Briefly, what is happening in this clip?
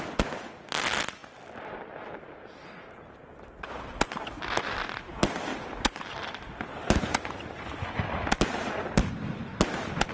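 Celtic 'Boudica' firework barrage cake firing a rapid series of shots: sharp launch and burst reports, one after another.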